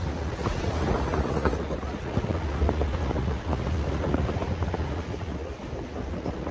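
Wind buffeting the microphone over a steady, low engine hum.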